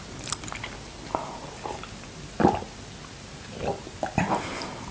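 Soft, close-miked mouth sounds of eating: chewing and swallowing with scattered small wet clicks, then sips from a mug about four seconds in.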